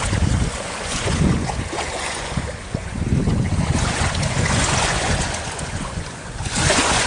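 Wind buffeting the microphone in gusts over the wash of small bay waves on a rocky shoreline, with a brighter hiss of water from about six and a half seconds in.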